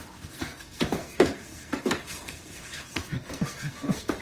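Boxing-glove punches landing in a sparring bout: a few sharp smacks, the loudest about one and a half seconds in, then a flurry of short scuffling and vocal bursts near the end.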